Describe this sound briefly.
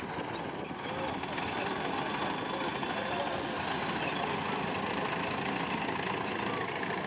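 Engines of tracked military vehicles, self-propelled guns, running steadily as they move slowly past in a column, with a faint drawn-out whine above the engine noise.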